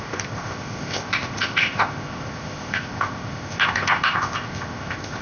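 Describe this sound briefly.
Plastic flip tabs and sliders of a Dog Brick puzzle feeder clicking and clacking as a puppy noses and paws at them, in faint, irregular clusters of taps.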